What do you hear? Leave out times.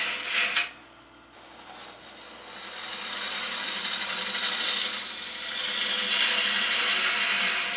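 Bowl gouge cutting end-grain cherry on a spinning lathe: a dense hiss of shavings tearing off in long passes.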